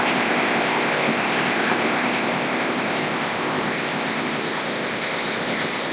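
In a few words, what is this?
creek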